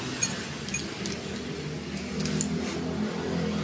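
A motor vehicle engine running, a steady low hum that grows a little louder toward the end, with a few faint metallic clicks as the brake pads are worked into the motorcycle's front disc-brake caliper.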